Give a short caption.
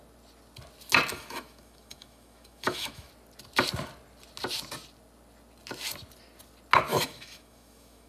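Kitchen knife slicing a firm vegetable into rounds on a wooden cutting board.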